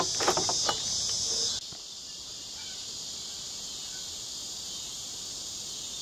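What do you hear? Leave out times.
A steady insect chorus throughout.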